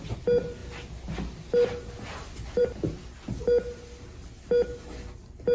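Hospital heart monitor beeping steadily, about once a second, six evenly spaced beeps of the same pitch over a low steady room hum.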